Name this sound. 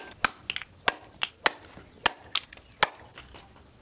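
cleaver, forge fire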